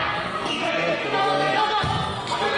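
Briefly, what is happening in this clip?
Indoor volleyball rally in an echoing gym: players and onlookers shouting and calling, with several sharp smacks of hands striking the ball.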